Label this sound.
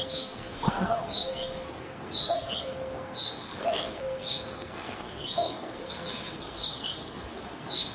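birds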